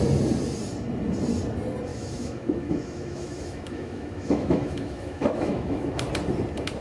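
Meitetsu 6800 series electric train running, heard from inside the front car as a steady low rumble. In the second half the wheels pass over the track with a series of sharp clicks and knocks, several coming close together near the end.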